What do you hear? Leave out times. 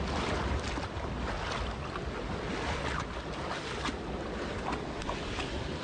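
Steady rush of river water with wind buffeting the microphone, over irregular scrapes and clicks of footsteps and gear on rock.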